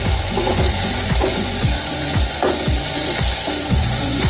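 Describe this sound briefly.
Garlic, onion and tomato sizzling in hot oil in a stainless steel pot, stirred with a wooden spatula that taps and scrapes against the pot.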